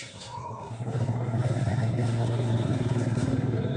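A small engine running steadily, coming in sharply about a second in after a brief click at the start.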